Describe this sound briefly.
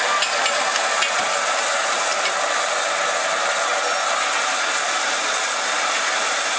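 Steam locomotive, Midland 4F 0-6-0 No. 43924, standing with steam hissing steadily from it.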